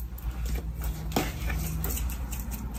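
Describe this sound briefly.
Spice shakers being shaken over a mixing bowl: faint runs of quick rattling ticks from the seasoning.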